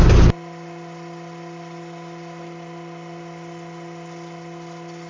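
Loud, steady background noise cuts off abruptly under half a second in, leaving only a faint steady hum made of several fixed tones. The sanding is not heard.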